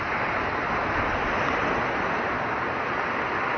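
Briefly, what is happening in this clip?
Ocean surf breaking offshore and washing in over a shore of coral rubble and stones.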